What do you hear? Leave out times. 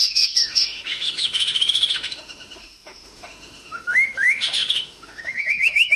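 Chestnut-capped babbler singing.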